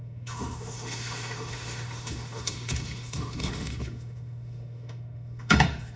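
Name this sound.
pouring water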